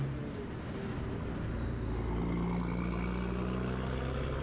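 Semi truck's diesel engine running at highway speed over tyre and road noise; the engine note steps up in pitch about two seconds in.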